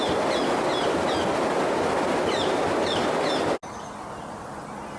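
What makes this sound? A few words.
flowing water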